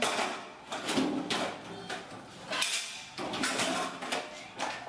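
Metal cooking pots clanking and scraping against each other and a stainless steel sink as they are washed and set down, in a series of irregular knocks.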